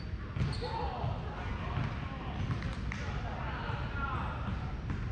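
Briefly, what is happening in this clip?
A volleyball being hit and bouncing during play, with a dozen or so sharp irregular smacks, a few short high squeaks, and people's voices in the background.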